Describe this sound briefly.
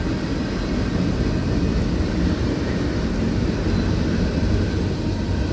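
Freight train cars, tank cars and covered hoppers, rolling past at a grade crossing: a steady low rumble of the wheels with faint steady high-pitched tones above it.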